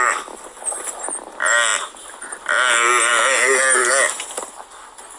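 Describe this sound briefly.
Gemsbok (oryx) bellowing in distress over and over while a pack of African wild dogs attacks it.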